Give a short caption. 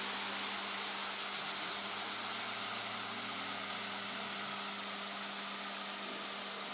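Steady, fairly faint hiss of water falling as a curtain of droplets from a Tsunami water screen, with a steady low hum underneath.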